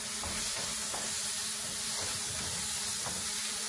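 Chopped tomatoes and onions sizzling in hot oil in a nonstick frying pan, stirred with a wooden spatula, with a few light taps of the spatula against the pan.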